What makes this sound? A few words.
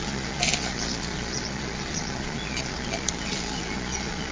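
engraving stylus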